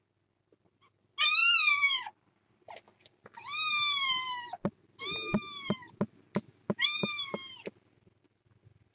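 A kitten meowing four times, short high calls that rise and then fall in pitch, the first the loudest. Several sharp clicks sound in the middle stretch, among the later meows.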